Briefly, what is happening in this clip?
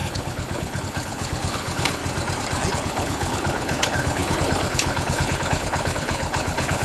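Yamaha SR single-cylinder four-stroke motorcycle engine idling steadily.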